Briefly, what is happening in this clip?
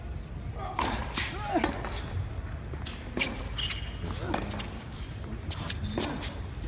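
Tennis balls struck by rackets and bouncing on a hard court during a rally.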